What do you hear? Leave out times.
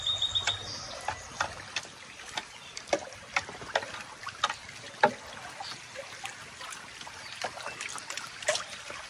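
Creek water trickling and running around a canoe over shallow riffles, with scattered light ticks and drips.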